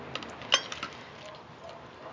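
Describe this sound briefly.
Metal ladle clinking and knocking against a clay pot and a clay serving bowl as shrimp broth is ladled out: scattered light clinks.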